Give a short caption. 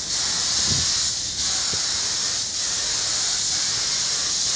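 Paint spray gun spraying: a few short bursts.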